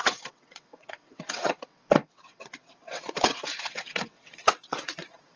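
Trading-card box being opened and a paper-wrapped card pack pulled out: irregular rustling and crinkling of packaging, with a few sharp knocks against the desk.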